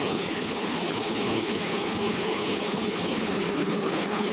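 Dozens of motocross bike engines running together at the start gate, a dense, steady din of many engines at once.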